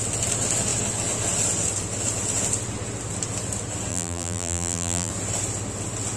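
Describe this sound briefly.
Steady hiss and hum of a gas stove burner flame with skewered marinated chicken held in it, with a few faint crackles.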